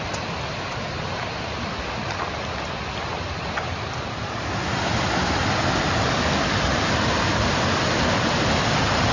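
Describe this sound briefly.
Rushing creek.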